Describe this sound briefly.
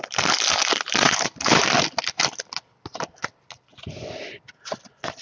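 A trading-card pack wrapper being torn open and crinkled.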